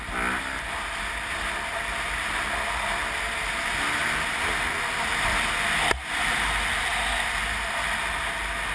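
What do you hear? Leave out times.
Honda CRF250R dirt bike on the move, heard from a helmet-mounted camera: its single-cylinder four-stroke engine runs steadily under a steady rush of wind noise.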